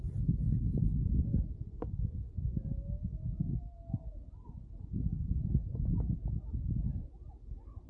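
Wind buffeting the camera microphone in uneven gusts during a downhill ski run, with the skis sliding on snow; a single sharp click about two seconds in.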